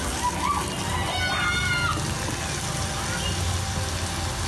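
Wet vegetable mash frying over a high flame and being stirred with a slotted spatula in a non-stick pan: a steady sizzle with wet sloshing and scraping, over a low hum.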